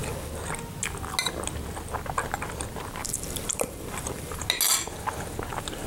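A spoon clinking and scraping against a plate as pilao rice is served and eaten, in light scattered taps with a couple of sharper clinks about three and a half and four and a half seconds in.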